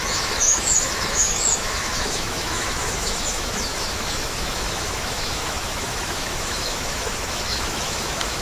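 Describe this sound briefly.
Creek water running with a steady rush, with small birds chirping and twittering over it throughout.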